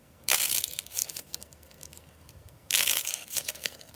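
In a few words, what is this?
slime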